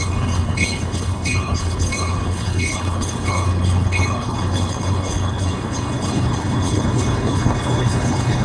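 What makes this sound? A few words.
passenger train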